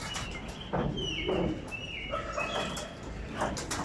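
Birds calling around a rooftop pigeon loft: pigeon sounds with short high chirps and a few sharp clicks.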